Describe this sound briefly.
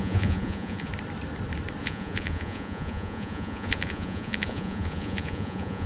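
Storm wind rushing and rumbling on the microphone near a tornado, with scattered sharp ticks.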